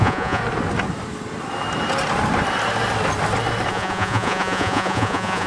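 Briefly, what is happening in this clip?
Caterpillar 963C track loader's diesel engine running under load, its pitch and loudness rising and falling as the machine drives on its steel tracks and works the loaded bucket. Light clicks and clanks come from the tracks and linkage.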